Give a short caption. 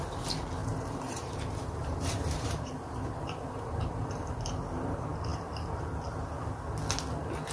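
A person chewing a mouthful of corn rice, with scattered short clicks and taps.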